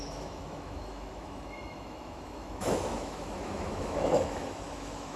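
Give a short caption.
SMRT C151A metro train coming to a stop inside the car.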